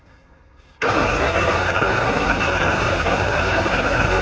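Inline-six outboard engine cranked over on its electric starter without firing, its plug leads grounded, to take a compression reading on one cylinder. The cranking starts suddenly about a second in and runs steadily with a fast, even churning rhythm.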